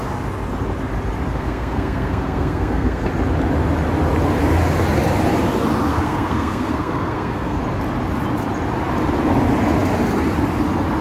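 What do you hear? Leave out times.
Steady road traffic noise from the street alongside, engines rumbling low.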